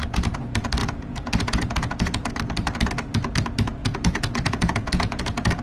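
Fast typing on a computer keyboard: a rapid, uneven run of key clicks that stops abruptly just before the end.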